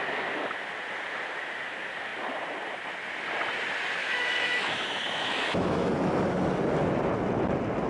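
Wind rushing over a cyclist's helmet-camera microphone, with road noise from traffic passing close by. About six seconds in, it cuts abruptly to a louder, deeper rush of wind and traffic.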